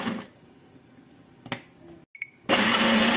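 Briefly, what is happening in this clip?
Countertop electric blender grinding red chilies, shallots, lemongrass and other spices into a paste.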